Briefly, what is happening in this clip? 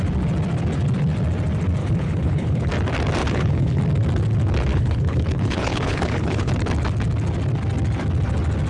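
Helicopter engine and rotor noise heard inside the cabin in flight: a loud, steady, mostly low-pitched rumble.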